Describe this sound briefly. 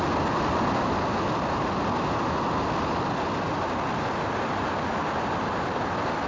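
Steady rush of white water: a waterfall and its torrent in full flow, pouring over granite rock.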